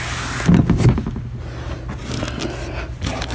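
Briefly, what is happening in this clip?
Rustling and scraping handling noises: a long hissing rustle.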